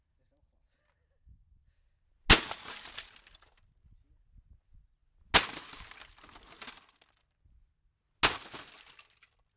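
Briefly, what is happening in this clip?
An axe chopping into a plastic printer.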